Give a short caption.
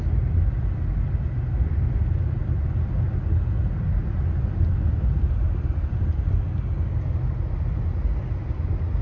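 Steady low rumble of a car driving on a snow-covered road, heard from inside the cabin: engine and tyre noise.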